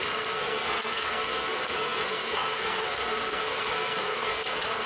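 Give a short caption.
Electric stand mixer running steadily at speed with a constant whine, beating flour into cake batter.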